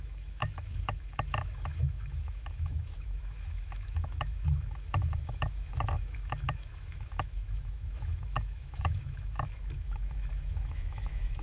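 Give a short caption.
Small aluminium boat rocking on sea water: a steady low rumble of water and wind on the microphone, with irregular light clicks and knocks coming in clusters.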